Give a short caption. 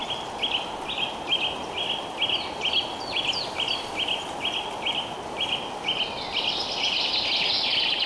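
Forest ambience.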